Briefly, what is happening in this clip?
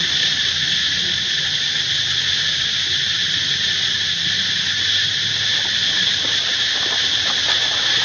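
A steady, high-pitched insect chorus, one unbroken buzzing drone.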